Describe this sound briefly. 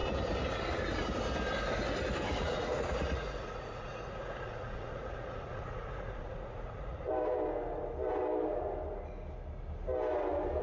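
Metra train horn sounds two short blasts.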